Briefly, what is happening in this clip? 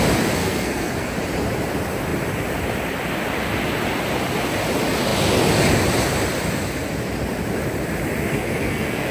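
Mediterranean Sea surf: waves breaking and washing in.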